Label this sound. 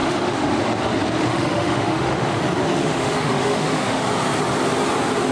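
race cars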